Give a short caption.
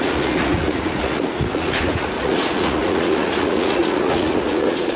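Box wagons of a freight train rolling along the track, the wheels clicking and clacking over the rail joints in a steady rumble, with sharp clicks here and there.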